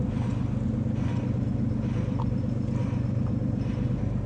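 An engine running steadily at low revs, an even low drone.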